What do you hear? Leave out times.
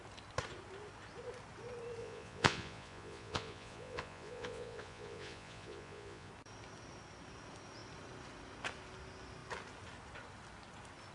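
Basketball shot.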